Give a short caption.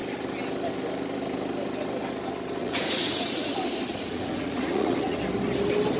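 Vintage Lisbon tram on the 28 line standing at a signal with a steady hum.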